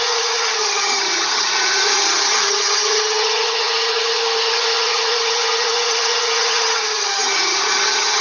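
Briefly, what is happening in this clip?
Porter-Cable router motor on a CNC router cutting a round hole into a wooden block with a 1-inch bit.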